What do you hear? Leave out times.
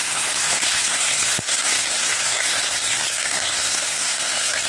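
Blended chili paste frying in hot oil in a non-stick pan.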